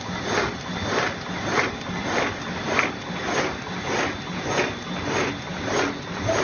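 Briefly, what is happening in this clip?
GUR-iS PSR-900 bag-making machine running, making polyethylene bags on a roll.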